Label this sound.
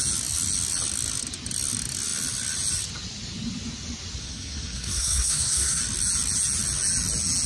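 fishing reel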